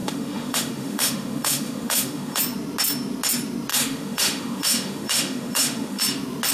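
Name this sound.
hammer on anvil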